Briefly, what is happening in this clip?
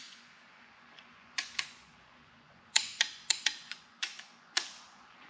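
Click-type torque wrench tightening connecting rod bolts: sharp metallic clicks, some single and some in quick runs of two or three, as the ratchet is swung back and the wrench clicks off at its set torque.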